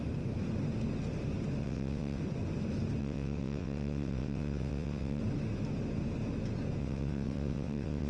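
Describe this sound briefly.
Steady cabin noise of an airliner in flight: a deep, even drone of engines and rushing air, with a faint high whine above it.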